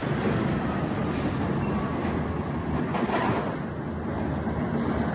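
Steady loud rumble of tanks and armoured vehicles on a city street, with a brief louder burst of noise about three seconds in.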